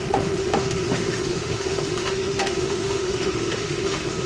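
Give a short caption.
Mixed vegetables (carrots, green beans, sweet corn) sizzling in a little oil in a wok while a wooden spoon stirs them, with scattered clicks and scrapes of the spoon against the pan and a steady hum underneath.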